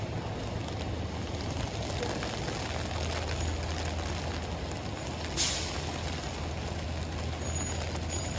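Heavy rain falling in a city street with traffic, a steady dense hiss over a low engine rumble. A short, sharp hiss cuts through about five and a half seconds in.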